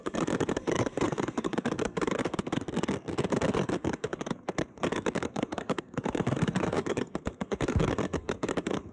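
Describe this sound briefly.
Several 500-gram consumer firework cakes firing together.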